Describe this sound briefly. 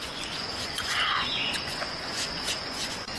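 Insects droning steadily at a high pitch, with scattered small clicks and rustles from hands peeling a small green citrus fruit.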